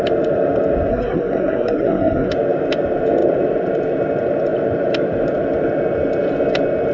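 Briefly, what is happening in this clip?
Underwater ambience of the sea in the shallows: a steady low hum with scattered faint clicks and ticks.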